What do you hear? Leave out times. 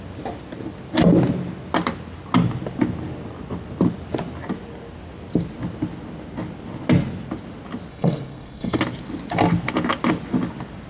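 A 775-size brushed DC motor running unloaded at a steady speed, with a steady whine and hum.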